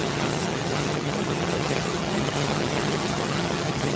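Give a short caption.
Water gushing from an outlet in the hull of the Stewart J. Cort, a 1000-foot Great Lakes bulk carrier, and splashing into the churning wash at its stern: a loud, steady rushing.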